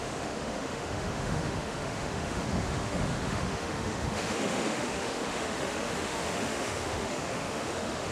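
Ocean surf breaking and washing, a steady dense hiss with no single crashes standing out; the higher hiss grows a little stronger about halfway through.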